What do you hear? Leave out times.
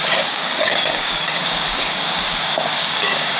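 Wooden spoon stirring ramen in a Trangia aluminium pot.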